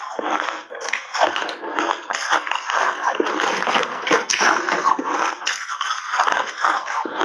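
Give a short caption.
Ice chunks coated in milk powder being bitten and chewed, close to the microphone: a fast, continuous run of sharp crunches.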